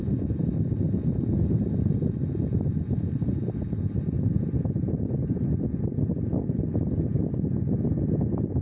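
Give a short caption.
Steady low-pitched rumbling noise with no distinct events.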